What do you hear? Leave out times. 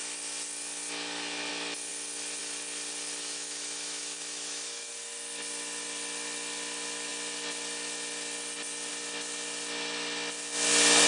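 Compressed-air spray gun hissing as it sprays contact adhesive, with slight dips between passes, over the steady hum of a running air compressor.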